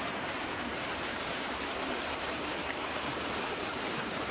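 Reservoir outflow water gushing and churning through a concrete pressure-break box at close to maximum discharge, a steady rushing of water.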